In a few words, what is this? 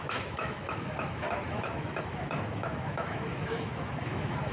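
cooking utensil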